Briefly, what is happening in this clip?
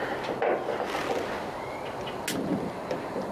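Blackstone gas griddle's burner knobs and igniter being worked to light the burners.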